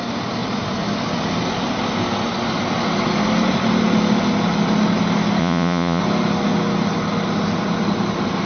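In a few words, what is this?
diesel train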